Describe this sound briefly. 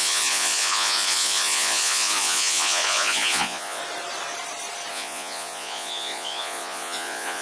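A pot of pig's feet and papaya soup bubbling over a wood fire, with clicks and clinks of chopsticks stirring against the pot.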